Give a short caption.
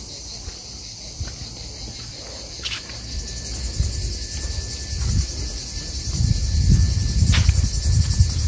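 A steady, high-pitched chorus of insects in the trees.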